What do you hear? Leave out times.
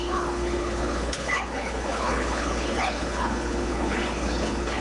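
Steady low drone and constant hum of the blower that drives an air-tube ball exhibit, with children's high voices calling over it throughout.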